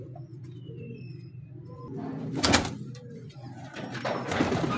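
Domestic pigeons cooing low and steadily in a loft. A loud brief rustle comes about halfway through, and a longer stretch of rustling noise near the end.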